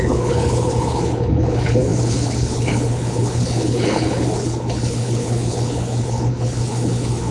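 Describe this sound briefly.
Running sound inside a Seibu 2000 series electric train carriage.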